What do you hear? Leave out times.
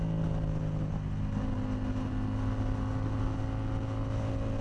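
Yamaha R7's parallel-twin engine through a Yoshimura AT2 full exhaust system, ridden under way.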